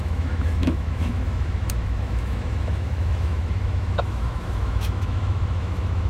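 Steady low rumble of a moving Amtrak passenger train heard from on board, with a few faint clicks and knocks.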